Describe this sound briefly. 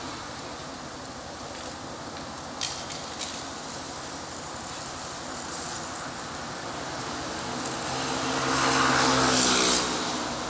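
Street traffic going by, with one car passing close late on: its engine and tyre noise swell and fade.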